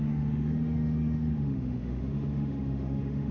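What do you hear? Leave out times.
Snowmobile engine running at low speed, its pitch dropping and climbing back several times as the throttle is eased off and on while the sled creeps along.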